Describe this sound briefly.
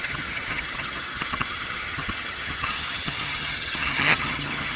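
Steady hiss of a pond's spraying fountain.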